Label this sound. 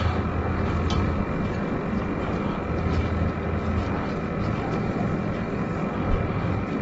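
food handling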